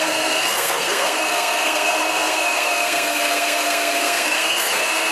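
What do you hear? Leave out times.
Milwaukee M18 battery drain snake running, spinning its 7/8-inch cable down a clogged floor drain to clear a sewage blockage.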